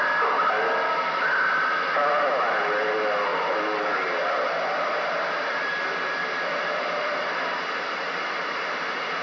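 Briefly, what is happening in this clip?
CB radio receiver hissing with band static.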